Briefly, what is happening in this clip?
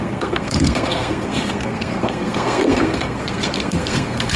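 Scattered light clicks and clacks of spool clamps with wing nuts being loosened, pulled off a mandolin body and set down on a workbench, at irregular intervals.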